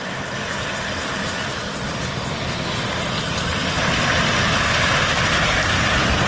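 Toyota LandCruiser 70 Series dual-cab ute driving up a dirt track toward the listener, its engine and running noise growing steadily louder as it approaches and is loudest as it draws alongside near the end.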